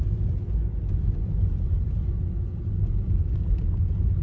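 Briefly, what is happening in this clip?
Car's engine and tyre noise heard from inside the cabin while driving on snow-covered roads: a steady low rumble, with a few brief knocks.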